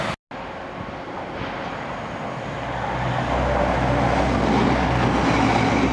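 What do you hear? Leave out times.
Class 142 Pacer diesel railbus running in along the platform.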